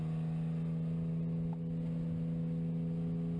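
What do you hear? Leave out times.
Subaru race car's engine heard from inside the stripped cockpit, held at high revs with a nearly steady note.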